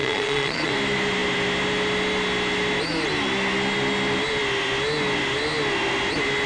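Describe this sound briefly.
Quadcopter's electric motors and propellers whining steadily, the pitch dipping and rising briefly again and again as the throttle is worked.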